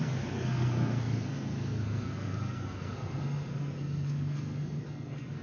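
An engine running with a steady low hum that steps up slightly in pitch about halfway through.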